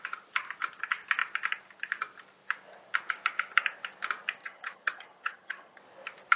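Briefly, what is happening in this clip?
Typing on an Epomaker TH96 gasket-mounted mechanical keyboard fitted with Comte semi-silent switches.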